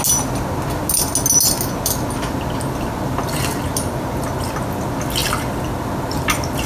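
Bourbon being measured out of a small 50 mL bottle by the tablespoon and tipped into a cup, with a few light clinks and drips.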